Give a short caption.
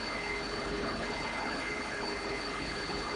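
Oreck XL upright vacuum cleaner running steadily while it is pushed over carpet: a constant motor whine with a steady high tone over the rush of suction.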